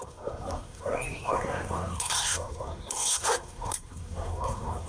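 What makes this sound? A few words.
stirring spoon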